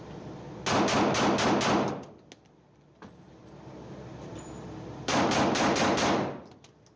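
Two rapid strings of five shots from an Arex Delta Gen 2 L 9mm pistol, about four shots a second, the strings about four seconds apart. Each shot rings on in the indoor range.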